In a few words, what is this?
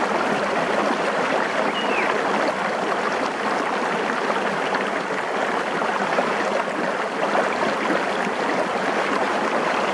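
stream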